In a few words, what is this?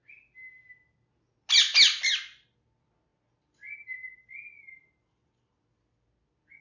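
parakeet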